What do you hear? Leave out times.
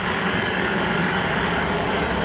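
Steady engine drone with a low hum.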